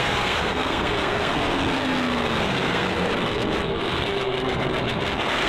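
Loud, steady hiss of radio static on the audio channel of an analog FPV video link, with a faint hum underneath from the model plane's motor, gliding down and then holding a higher pitch.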